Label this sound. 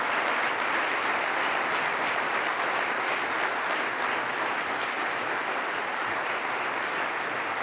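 applause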